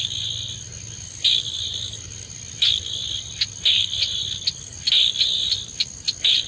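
Insects calling in grass: a steady high whine under repeated chirps, each a sharp click trailing into a short rasp, about one every second or so and coming faster near the end.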